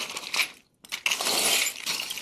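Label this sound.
jewelry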